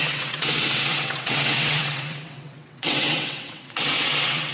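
Hammer blows on the rusted cast-iron front brake rotor of a 1988 Volvo 240, about six strikes roughly a second apart, the rotor ringing after each one. The rotor is rusted fast to the hub and is not coming loose.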